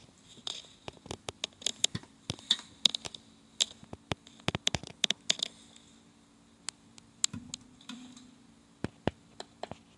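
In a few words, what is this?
handling noise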